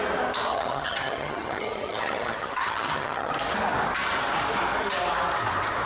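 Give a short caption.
Table tennis balls struck in a multi-ball drill: sharp, regular clicks of the celluloid ball on the paddle, including one faced with short-pimpled rubber, and on the table.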